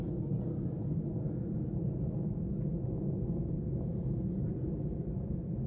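Steady low rumble of wind and sea surf at the beach, cutting off suddenly near the end.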